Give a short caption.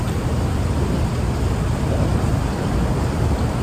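Steady rushing noise, heaviest in the low end, of wind blowing on the microphone.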